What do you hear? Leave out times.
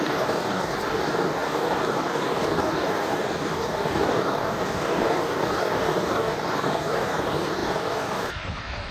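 Steady rain on gutter water, and rainwater rushing through a street curb-inlet grate as the leaves clogging it are pulled away, with wind buffeting the microphone.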